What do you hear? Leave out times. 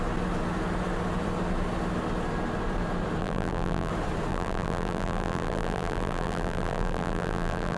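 1966 International Loadstar 1600 truck's 345 V8 gas engine running steadily under way, heard from inside the cab with road noise.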